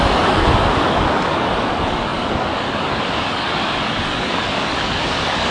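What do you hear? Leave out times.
Sea surf washing onto rocks and a small beach, a steady rushing hiss.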